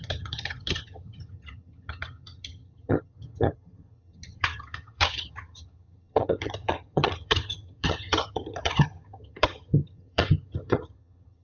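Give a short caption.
Plastic clicks and clatter of a Logitech K375s wireless keyboard being handled and turned over, its keys clicking under the fingers. There are irregular single clicks.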